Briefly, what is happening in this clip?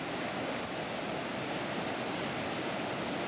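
Floodwater pouring through a reservoir spillway's open sluice gates: a loud, steady rush of falling, churning water.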